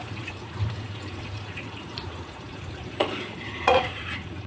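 Curry sauce frying in a wok as tamarind water is stirred into the spice paste with a spatula, a steady sizzle with the scrape of stirring. Three sharp knocks of the spatula against the wok in the last two seconds, the last two ringing briefly.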